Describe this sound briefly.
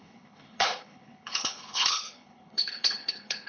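Sharp metallic clinks and knocks of steel and brass tooling in a hand arbor press as an automatic-transmission solenoid canister is pressed and rolled closed and the parts are handled. It is an irregular string of a dozen or so hits, some ringing briefly.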